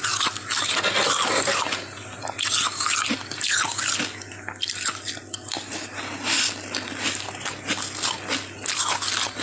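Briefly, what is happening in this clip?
Freezer frost being bitten and chewed close to the microphone: a dense, unbroken run of crisp crackling crunches. A steady low hum sits underneath.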